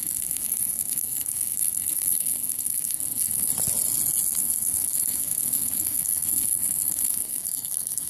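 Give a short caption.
A burning motorcycle helmet: the flames make a steady rushing hiss, with scattered small crackles and pops.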